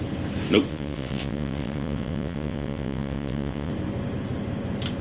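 Steady mechanical hum of running machinery, with a brief vocal sound about half a second in and a few light clicks.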